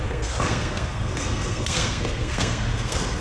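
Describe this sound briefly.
Badminton rackets striking a shuttlecock during rallies, a quick series of sharp cracks, with echo from the hall, over a steady low hum.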